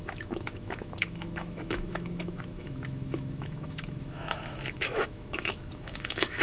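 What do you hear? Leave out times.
Close-up eating sounds: chewing and biting through the chocolate shell of a Double Sea Salt Caramel Magnum ice cream bar.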